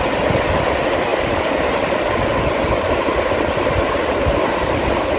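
Steady rush of flowing water from a rocky mountain stream, an even noise with no breaks.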